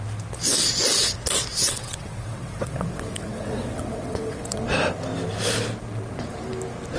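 A person sneezing: a quick cluster of loud, sharp sneezes about a second in, followed by softer sniffs and breaths. The sneezing fit is set off by nasal irritation from a heavy spray of Glade air freshener.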